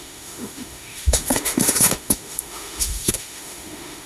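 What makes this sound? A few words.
spoon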